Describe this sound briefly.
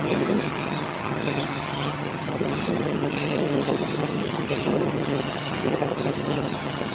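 Steady rumbling wind noise on a handheld phone's microphone while walking outdoors, with scattered short knocks from handling and footsteps.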